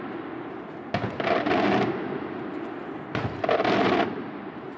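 Aerial firework shells bursting overhead: two sharp bangs about two seconds apart, each ringing on for nearly a second, with the tail of an earlier burst dying away at the start.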